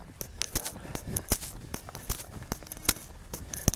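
Running footsteps of two trail runners descending a dirt forest path: quick, uneven footfalls, about three to four a second.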